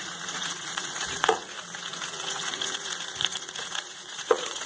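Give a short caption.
Stuffed green bell peppers sizzling in a little mustard oil in a kadhai. A slotted metal spoon turning them gives a few clicks and scrapes against the pan.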